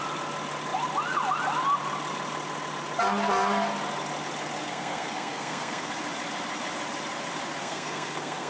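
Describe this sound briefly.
Fire truck's siren tested in a few short rising-and-falling whoops.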